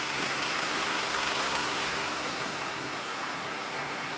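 Steady city road traffic: car and bus engines and tyre noise of vehicles passing on the street, swelling a little in the first couple of seconds.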